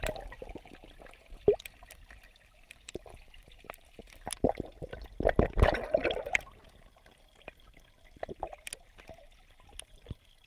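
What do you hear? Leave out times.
Koi feeding at the water surface on floating pellets: scattered clicks and pops of water.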